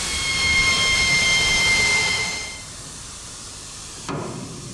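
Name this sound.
air tool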